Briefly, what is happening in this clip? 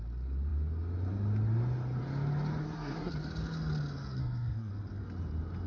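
Vehicle engine driving along a dirt track.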